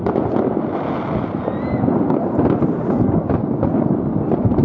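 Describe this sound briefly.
Many New Year fireworks going off across a city at once: a continuous dense crackle and rumble, cut through by frequent sharp bangs.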